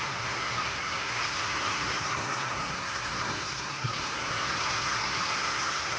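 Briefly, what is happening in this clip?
Engine and road noise of a vehicle driving in city traffic: a steady low engine hum under a hiss of wind and tyres, with a few light knocks.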